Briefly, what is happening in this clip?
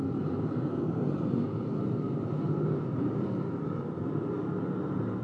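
Several dirt-track race car engines running together on the track in a steady, continuous blend, with no single car standing out.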